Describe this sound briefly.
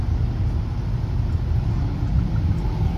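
Ford Mustang's engine running hard through an autocross cone course, with a steady low rumble.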